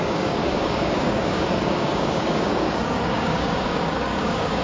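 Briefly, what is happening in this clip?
Gas hand torches blowing a steady, loud rushing noise as their flames heat the hot glass of a sculpture.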